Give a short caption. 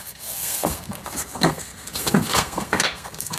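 Cardboard packaging being handled: a printed box sleeve slid off a cardboard box and its flaps opened, making irregular scraping, rubbing and a few sharp knocks.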